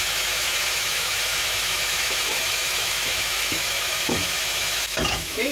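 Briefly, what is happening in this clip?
Stinging nettle leaves stir-frying in a pan, a steady sizzle throughout.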